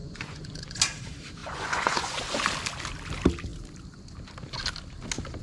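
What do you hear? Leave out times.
Kayak handling sounds on the water.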